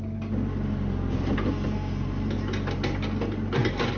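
Komatsu mini excavator's diesel engine running steadily while the bucket digs and lifts soil, with a few knocks as it works, the sharpest near the end.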